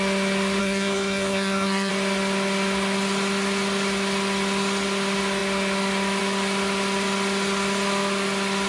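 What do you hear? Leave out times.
Blender running steadily, grinding soaked dried chiles in their soaking water into a smooth purée: an even motor hum with a whirr over it.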